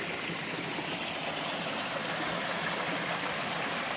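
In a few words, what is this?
waterfall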